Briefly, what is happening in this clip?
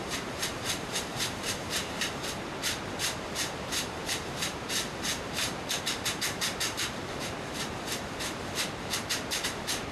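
Leafy bath broom (venik) slapping against bare skin in a steam room.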